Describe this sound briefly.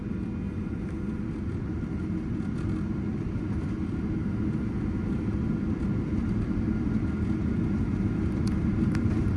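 Steady low rumble of a moving vehicle heard from inside, slowly growing louder.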